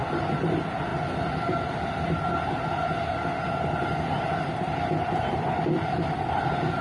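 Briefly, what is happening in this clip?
JR East E233 series electric train running at speed, heard from behind the driver's cab: a steady rumble of wheels on rail under a constant running hum, with a few short louder knocks from the wheels over the track.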